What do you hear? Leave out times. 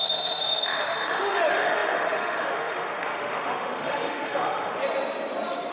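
Basketball being dribbled on a hardwood court, with players calling out to each other.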